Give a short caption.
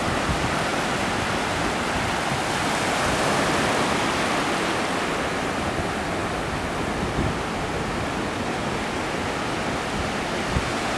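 Ocean surf breaking and washing up a flat sandy beach: a steady rushing of water and foam that swells and eases as each wave comes in. A few short low thumps of wind on the microphone.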